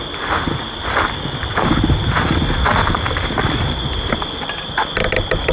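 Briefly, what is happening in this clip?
Footsteps walking over rough ground with a steady chorus of crickets chirping.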